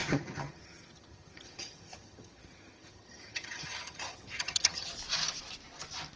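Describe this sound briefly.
Handling noise: scattered light clicks, taps and rustles from a plastic DVD case being carried and handled, in two clusters with a quieter stretch between them.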